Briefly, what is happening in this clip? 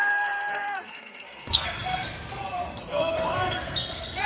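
Basketball game sound in a gym: many short sneaker squeaks on the wooden court, a basketball bouncing, and voices of players and spectators.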